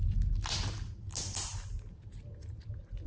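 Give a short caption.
Putty slime and store-bought slime being squeezed and kneaded together by hand: a run of small sticky clicks and pops.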